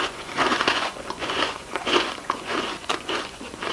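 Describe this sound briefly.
A person chewing crunchy wasabi rice crackers with mouth closed: a steady run of irregular crisp crunches.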